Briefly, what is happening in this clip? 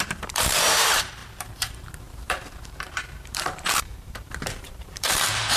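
Cordless power tool running in short bursts, one after another, as it spins out the oil pan bolts on a GM 5.3L V8, with short clicks and knocks between the bursts.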